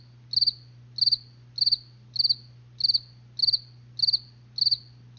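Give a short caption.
A cricket chirping steadily at night.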